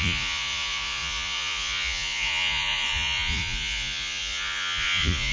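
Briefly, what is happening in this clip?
Shearing handpiece running and cutting alpaca fleece, with low knocks from handling.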